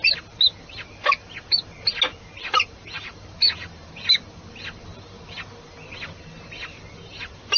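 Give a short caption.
Peregrine falcons at the nest as a chick is fed.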